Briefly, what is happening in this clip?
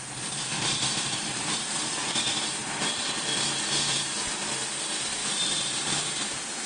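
Walk-behind concrete saw, a small gasoline engine belt-driving a water-cooled blade, running steadily as the blade cuts a joint into a concrete slab.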